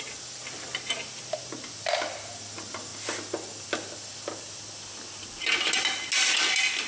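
Light scattered clicks and clinks of broken taillight plastic being worked out of a GMC Yukon's smashed rear corner, with one sharper snap about two seconds in and a denser rattle of pieces near the end.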